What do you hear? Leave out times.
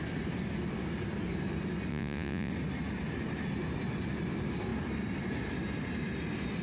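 Freight train wagons rolling past close by.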